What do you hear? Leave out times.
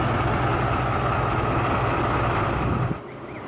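Henschel-built BDŽ Class 75 narrow-gauge diesel locomotive engine idling steadily with a low hum.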